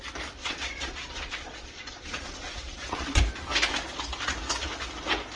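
Hands lathering shampoo into a wet Yorkshire Terrier puppy's coat in a stainless steel sink: soft, irregular wet squelching and rubbing.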